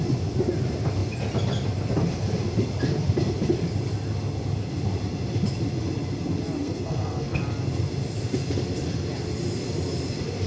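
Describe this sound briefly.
Moving train heard from inside a passenger carriage: a continuous steady running noise of wheels on rails.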